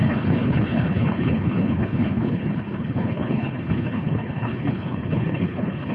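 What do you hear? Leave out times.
Indian Railways express train passing close by.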